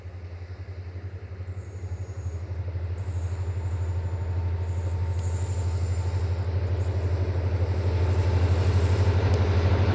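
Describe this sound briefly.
Diesel-electric locomotive with a GM engine (CFR Class 64, 64-1300-4) hauling a passenger train past.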